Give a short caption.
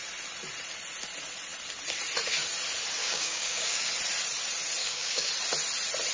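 Leftover roast duck and chicken sizzling in oyster sauce in a hot wok, with a metal wok spatula stirring and scraping against the pan in frequent short clinks.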